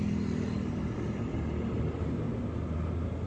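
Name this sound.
bus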